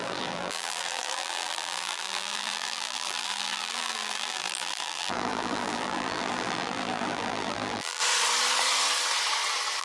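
Steady rushing background noise that changes abruptly several times, with a few sharp clicks of the plastic casing and parts being handled as the Sony SRS-XB2 speaker is taken apart.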